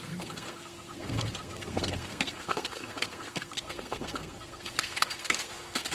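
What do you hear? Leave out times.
Oil sizzling in a metal wok as ground chili-garlic paste fries, with a metal spatula scraping and tapping the pan.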